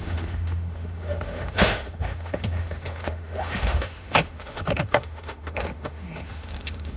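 A wire-mesh live trap clattering and knocking against a plastic pet carrier as the two are handled and pushed together, with sharp knocks about one and a half seconds in and again about halfway through. A steady low hum runs underneath.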